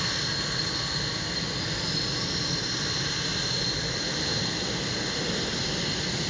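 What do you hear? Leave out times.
Jet engines running steadily: a constant high whine over a broad, even roar.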